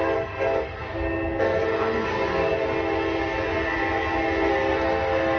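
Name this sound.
train horn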